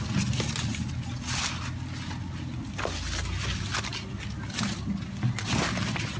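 Footsteps and the rustle of maize leaves brushed aside by someone walking through a field of storm-flattened corn, over a low steady rumble. One sharp click stands out about two and a half seconds in.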